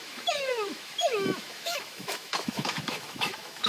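Black Labrador whining in high calls that each slide down in pitch, three in the first second and a half, then a run of short sharp sounds in the second half. It is the dog's excited whining at its owner appearing at the fence.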